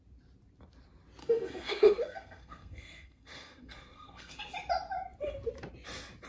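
A woman laughing and giggling in short breathy bursts, starting about a second in after a quiet opening.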